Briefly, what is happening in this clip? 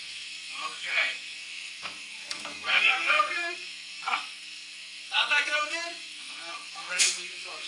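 Short bursts of indistinct talk over a steady hiss and a low electrical hum.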